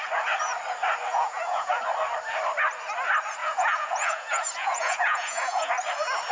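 A pack of hunting dogs barking and yelping all at once in a dense, unbroken chorus, the baying of dogs on a wild boar chase.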